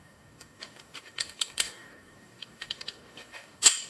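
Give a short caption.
Steel gears, synchro hubs and rings of a Honda five-speed transmission shaft clinking and clicking against each other as they are slid on and seated by hand: a couple of dozen irregular sharp metallic clicks.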